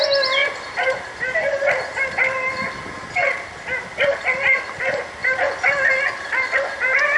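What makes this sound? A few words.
dog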